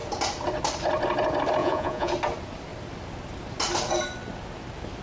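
Carburettor throttle linkage on a White 160AX engine worked by hand with the engine stopped, giving faint, irregular mechanical clicking a few times a second while the accelerator pump is checked for fuel squirts. Near the middle and again near the end there is a single sharper click.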